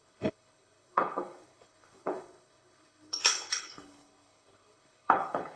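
A fork and small serving bowls clinking against a stainless steel mixing bowl as seafood is tipped in and stirred: four separate sharp clinks, each with a short metallic ring, with quiet between them.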